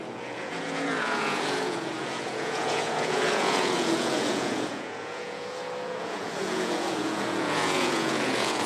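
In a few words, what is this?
race car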